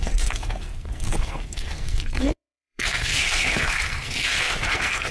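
Scattered small wet splashes and clicks from catfish flapping in shallow mud water. After a brief break in the sound, muddy water is bailed out with a metal bowl, splashing and sloshing continuously.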